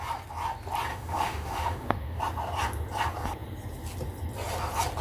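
A plastic spoon stirring rice batter and melted jaggery syrup in a bowl: a rhythm of swishing strokes, about three a second.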